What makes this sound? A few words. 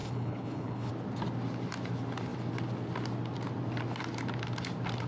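plastic bag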